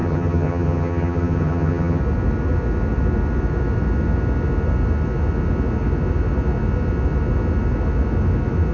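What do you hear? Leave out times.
Steady jet cabin noise inside an Airbus A320-200 in flight: a heavy, even rumble of engines and rushing air. Several steady whining tones sit above it, unchanged throughout.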